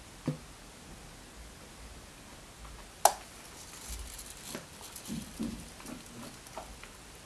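Thick sponge-cake batter pouring and landing in a parchment-lined round cake pan, a run of soft, irregular wet plops through the second half. A couple of light knocks come early, and a sharp click just before the pouring starts is the loudest sound.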